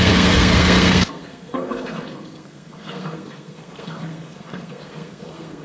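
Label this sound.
car engine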